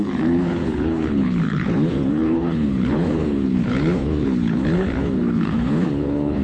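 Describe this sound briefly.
Motocross bike engine heard close up from on board, revving up and dropping back again and again as the throttle is worked and the gears are shifted around the track.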